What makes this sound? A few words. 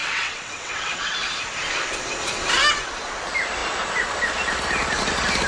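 macaw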